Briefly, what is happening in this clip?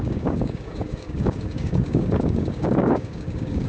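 Wind rumbling on the microphone of a moving bicycle.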